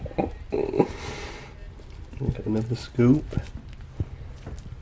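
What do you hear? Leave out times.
Metal spoon scooping cottage pie out of a ceramic baking dish and onto a plate.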